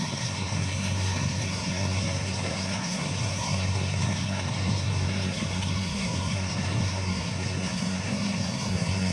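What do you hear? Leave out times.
Kubota DC-70 rice combine harvesters running in the field.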